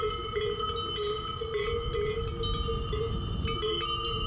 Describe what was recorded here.
a flock of cows and goats all with bells, rounded up by farmers (Sony PCM D50, DPA4060)